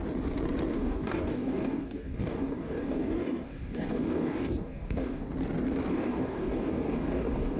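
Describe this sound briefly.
Mountain bike rolling down a dirt singletrack: knobby tyres rumbling over dirt and leaf litter, with frequent knocks and rattles from the bike as it hits bumps.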